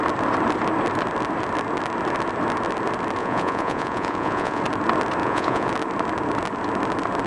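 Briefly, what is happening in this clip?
A car driving along a road.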